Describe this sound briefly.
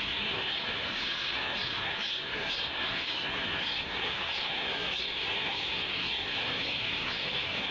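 Birds chirping continuously, a chorus of many short, high calls over a steady outdoor hiss.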